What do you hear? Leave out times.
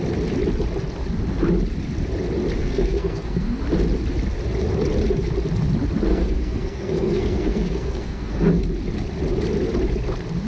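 Wind buffeting the microphone of a bow-mounted camera on a rowing shell, with water rushing along the hull.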